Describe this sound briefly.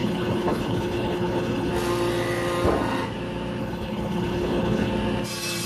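Table saw running steadily, ripping the bark-covered edge off a rough board in several long cuts, the cutting noise swelling as the blade bites into the wood and easing in short gaps where the blade spins free.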